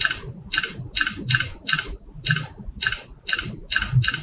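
Smartphone camera shutter sound playing over and over as photos are taken in quick succession: faint short clicks, about two a second, some in close pairs. This is a test of how fast the Infinix Zero 30's camera shutter responds.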